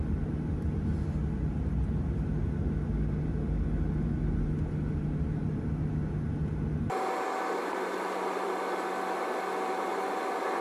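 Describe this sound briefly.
Boeing 737-800 CFM56-7B jet engines at taxi power, heard inside the cabin at the over-wing window: a steady low rumble with a few steady hum tones.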